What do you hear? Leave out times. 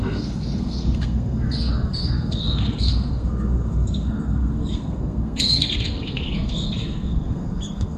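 Small wild birds chirping.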